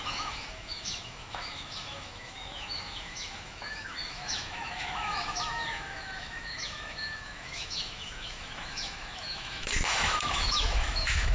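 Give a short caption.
Small birds chirping in the background.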